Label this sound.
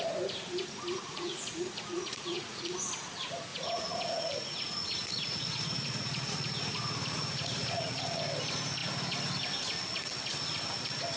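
bird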